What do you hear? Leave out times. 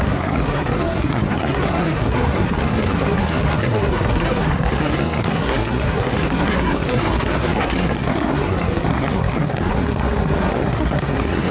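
DJI Phantom 1 quadcopter's electric motors and propellers buzzing steadily, heard up close from the GoPro mounted on the drone, with wind rushing over the camera.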